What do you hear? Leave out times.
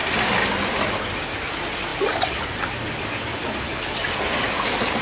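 Compost tea trickling through a screen filter in a cut plastic bottle into a watering can, with liquid sloshing as a scoop is dipped into the bucket of tea. A steady trickle with a few faint knocks.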